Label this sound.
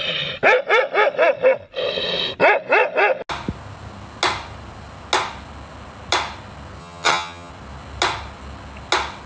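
dog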